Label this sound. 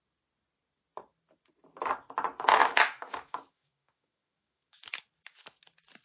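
plastic wrapper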